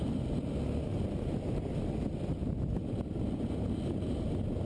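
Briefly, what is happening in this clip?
Motorcycle engine running at riding speed on a gravel dirt track, buried in heavy wind buffeting on the onboard camera's microphone.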